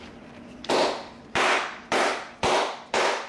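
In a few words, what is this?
mallet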